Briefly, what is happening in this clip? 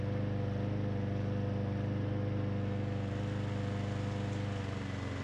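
Victa Classic Cut lawn mower's 140cc petrol engine starting, rising quickly to a steady run.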